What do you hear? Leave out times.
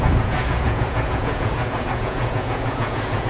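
NSW 36 class steam locomotive 3642 working hard up a steep grade, its exhaust heard under a steady low rumble of strong wind on the microphone.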